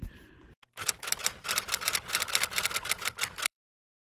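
A fast, even run of sharp mechanical clicks, like typewriter keys, starting about a second in and stopping abruptly shortly before the end.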